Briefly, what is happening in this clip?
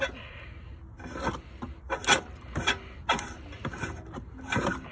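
An oxygen sensor being hand-threaded into the bung of a removed exhaust manifold: metal threads scraping, with clicks and knocks as the sensor and manifold are handled.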